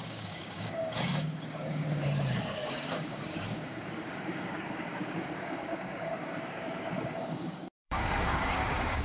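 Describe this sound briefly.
Heavy truck's diesel engine revving up and falling back again and again as it labours across railway tracks, with rattling and scraping over the engine.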